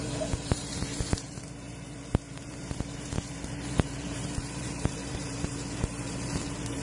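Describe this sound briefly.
Ice sizzling as it melts into steam on a smoking-hot rusty metal plate.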